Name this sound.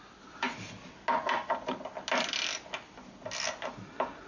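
socket wrench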